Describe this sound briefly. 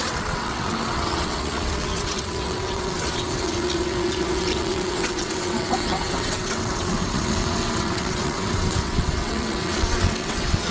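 Honeybees buzzing in a steady hum over the open frames of a hive.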